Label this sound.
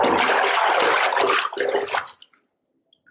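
bathwater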